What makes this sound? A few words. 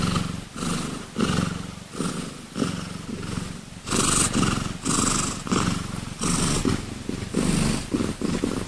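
cat purr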